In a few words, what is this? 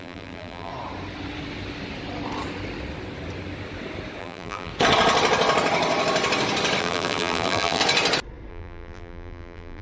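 power tool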